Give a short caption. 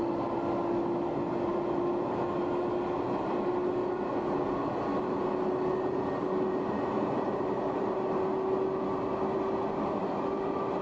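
Shin-Keisei 500-series electric train running, heard from inside the front car: the whine of its nose-suspended traction motors and gearing climbs slowly in pitch as the train gathers speed, over a steady rumble of wheels on rail.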